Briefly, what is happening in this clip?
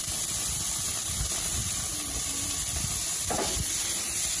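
Raw steaks and chicken sizzling on the hot grates of a Char-Broil gas grill: a steady hiss. Now and then a short knock sounds as another piece is laid on the grate.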